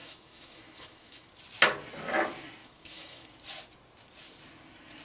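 Fingers rubbing and scraping lint off a clothes dryer's mesh lint screen: a series of short, scratchy rustles, the sharpest about two seconds in.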